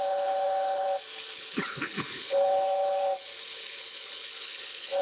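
Fan-blown toy train whistle inside a 1960s Sonic Robot (Train Robot), sounding two notes together in separate toots as its cam-driven flap opens and shuts the air path: a toot of about a second at the start, a shorter one near the middle, and another starting just before the end.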